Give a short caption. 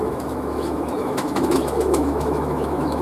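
Pigeons cooing continuously in a low, overlapping chorus, with a common starling's short gliding whistles and bursts of clicking over the top.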